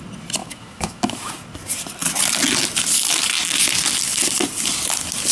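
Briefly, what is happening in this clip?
A knife cutting the clear plastic shrink wrap on an iPad mini box, with scattered scratches and clicks.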